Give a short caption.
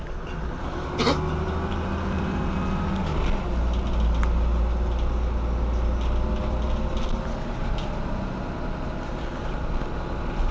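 Mercedes-Benz O 405 N city bus under way.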